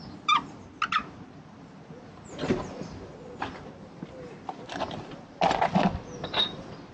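Scattered sharp clicks and knocks of hands handling parts and hoses on a motorcycle engine during a repair, with a few loud clicks about half a second in and a quick cluster of them about five and a half seconds in.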